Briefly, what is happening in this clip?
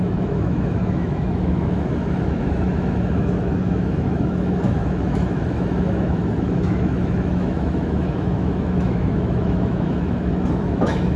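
A steady machine drone with a constant low hum, unbroken throughout.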